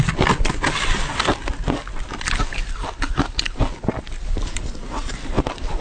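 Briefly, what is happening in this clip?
Close-miked crunching and chewing of soft shaved ice coated in powder, a dense run of small crunches, mixed with a metal spoon scraping and clicking against a clear plastic tub as it scoops.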